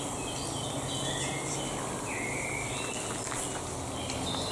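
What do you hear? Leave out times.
Bees buzzing: a steady low hum.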